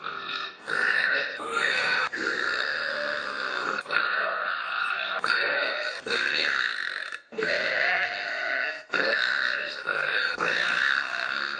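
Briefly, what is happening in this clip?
A young woman burping loudly, again and again: a long string of drawn-out, voiced burps, one after another with only short breaks between them.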